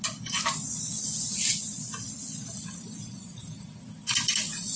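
Barbecue-sauced ribs sizzling on the hot grate of a barrel grill as they are laid down with metal tongs. A few sharp clicks of the tongs on the grate come near the start and again about four seconds in, when the sizzle grows louder.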